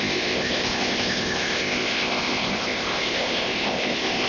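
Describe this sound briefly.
A VT614 diesel multiple unit passing close by on the rails.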